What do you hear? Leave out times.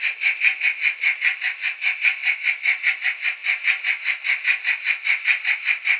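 H0-scale model steam locomotive's sound decoder chuffing in an even, rapid rhythm as the train runs.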